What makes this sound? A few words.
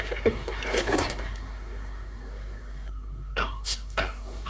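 pouring liquid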